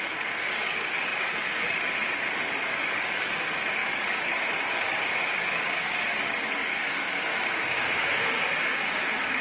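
Steady street traffic noise of motorcycles and cars, under a constant high hiss.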